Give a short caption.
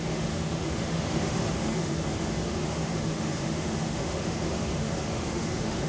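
Steady machinery hum with a few constant low tones over an even rushing noise, unchanging throughout.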